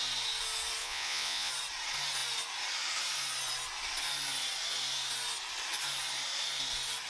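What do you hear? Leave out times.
Angle grinder running with its abrasive disc pressed against a steel knife blade: a steady, high grinding hiss over the motor's whine.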